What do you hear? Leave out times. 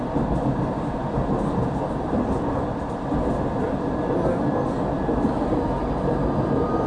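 Tram running along its track, heard from inside the car: a steady, loud rumble of wheels on rails and running gear.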